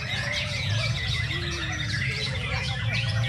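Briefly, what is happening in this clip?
Many caged white-rumped shamas singing at once in a songbird contest: a dense tangle of overlapping whistles, chirps and rapid phrases, over a steady low murmur of background noise.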